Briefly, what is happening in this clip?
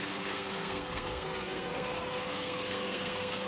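Hoover bagless upright vacuum cleaner switching on and running steadily while it crunches up scattered seed-like grit, with the debris crackling and rattling up into the dust cup.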